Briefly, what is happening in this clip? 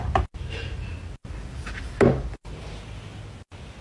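A string of small close-up handling sounds: soft rustling as a backpack is unpacked.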